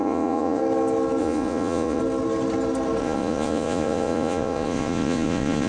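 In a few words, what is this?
freight train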